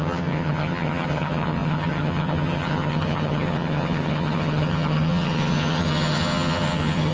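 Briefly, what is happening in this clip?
Pro stock semi truck's Caterpillar diesel engine running at full power, pulling a weight-transfer sled.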